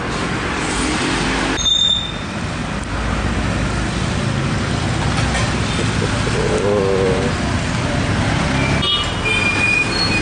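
Road traffic running past, with a vehicle horn sounding briefly about six and a half seconds in.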